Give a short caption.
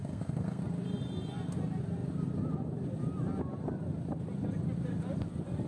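Chatter of voices over a motor vehicle engine running nearby.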